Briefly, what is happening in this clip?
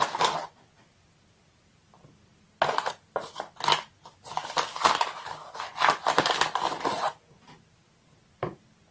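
A spoon scooping cornstarch inside its packet: scraping and crinkling of the box and its paper in three bouts, one for each spoonful.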